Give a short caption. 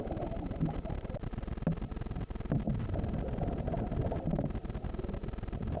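Muffled underwater noise picked up through a waterproof action-camera housing: a steady low rumble with three sharp clicks or knocks, the last a short buzzy rattle.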